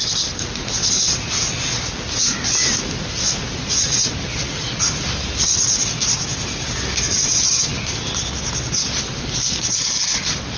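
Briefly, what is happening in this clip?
Pencil scratching across paper while sketching: faint, dry strokes in quick runs broken by short pauses.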